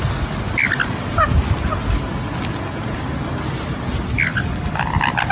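Rainbow lorikeets giving short, shrill screeching calls as they feed: one about half a second in, another soon after, then a quick run of several calls near the end.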